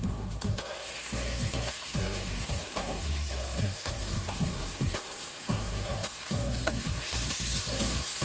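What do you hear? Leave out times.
Thinly sliced beef sizzling in hot oil with garlic and ginger in a nonstick wok.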